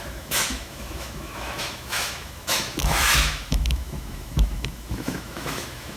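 Handling noise from a phone camera being carried and set down: soft rustles, then a few knocks and thumps about halfway through.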